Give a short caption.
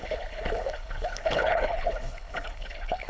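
Muffled water sound picked up by a camera held underwater, with several dull knocks scattered through it.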